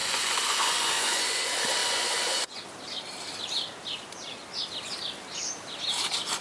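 Electric paddle mixer running steadily, stirring cement mix in a plastic bucket, then cut off abruptly about two and a half seconds in. After that, small birds chirp repeatedly.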